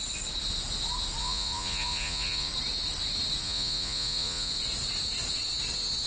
Taomi Ln., Puli Township - In the morning
In the morning, Bird calls, Cicadas cry, Frogs chirping
Puli Township, 桃米巷11-3號, 11 August 2015, ~05:00